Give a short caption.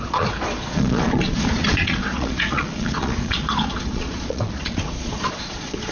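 Close mouth sounds of someone slurping and sucking beef bone marrow out of a split bone and chewing it, wet, with many short clicks and smacks throughout.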